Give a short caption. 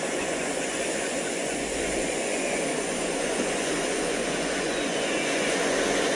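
Steady outdoor background noise: an even hiss with no distinct calls or knocks standing out.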